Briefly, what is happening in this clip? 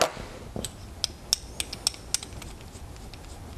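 Small metal-on-metal clicks and light scraping as a pressure gauge is worked loose and unscrewed by hand from an FX Crown air rifle's action.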